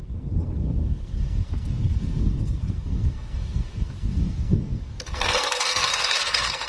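Wind buffeting the microphone in gusts, with faint work on a floor jack under the car lost beneath it. About five seconds in, the rumble gives way to an even hiss lasting about two seconds, which stops abruptly.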